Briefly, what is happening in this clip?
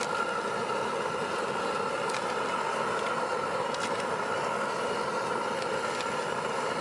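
Water running from a hose into a lobster tank, with scattered sharp knocks of shells as lobsters are handled.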